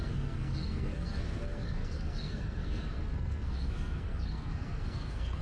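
City ambience: a steady low rumble of distant traffic with a bird chirping over it, about two short high chirps a second.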